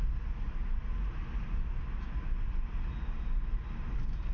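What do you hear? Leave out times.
City bus in motion, heard from inside: a steady low rumble of engine and road noise.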